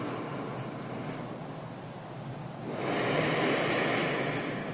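A slow breath, heard as a soft rush of air about three seconds in that swells and fades over about two seconds, over a faint steady hiss.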